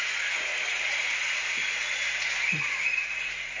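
Theatre audience applauding: a dense, steady clapping that starts to die down near the end.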